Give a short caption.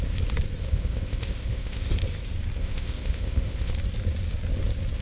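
Wood fire burning in a fireplace: a steady low rumble of flames with an even hiss and scattered small crackles and pops from the burning logs.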